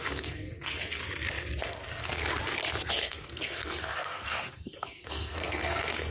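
Plastic toy excavator's bucket and tracks scraping and crunching through sand as it is pushed and dug by hand, in irregular scrapes.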